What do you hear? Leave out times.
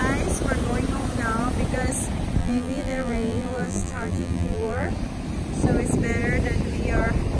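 Strong wind buffeting the microphone over breaking surf.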